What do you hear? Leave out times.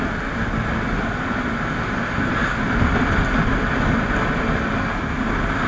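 Motorcycle riding along a road: a steady mix of engine and wind noise.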